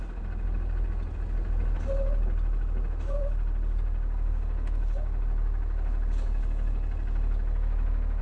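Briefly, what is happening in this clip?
Cummins ISB six-cylinder diesel engine of a school bus running, heard from inside the cab while the bus is being driven.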